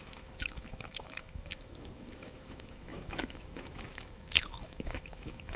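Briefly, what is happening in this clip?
Close-miked mouth sounds of someone eating soft dessert: wet chewing and many sharp mouth clicks and smacks, with a low muffled rumble in a few stretches, and a spoon or fork working through cake in a plastic container now and then.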